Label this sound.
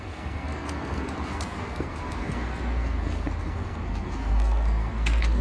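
dog paws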